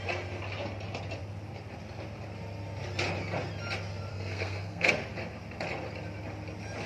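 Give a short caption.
A heavy diesel engine running, a steady low drone that grows louder for a while and eases, with occasional sharp knocks and clanks.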